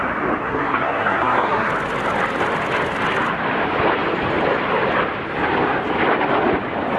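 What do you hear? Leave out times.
Jet noise from a BAE Hawk T1's Adour turbofan as the display jet flies past: a steady, loud rushing drone with no sharp rise or fall.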